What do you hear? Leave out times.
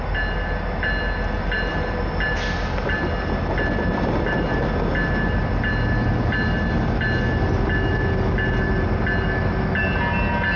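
Grade-crossing bells ringing in a steady, even rhythm while an approaching Union Pacific locomotive sounds its horn.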